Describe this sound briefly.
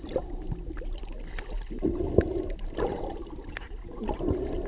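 Muffled underwater sound of snorkeling, heard through a waterproof camera housing just below the surface.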